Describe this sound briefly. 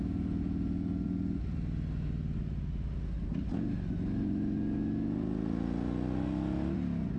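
Harley-Davidson Road King's V-twin engine running on the road, loud and steady.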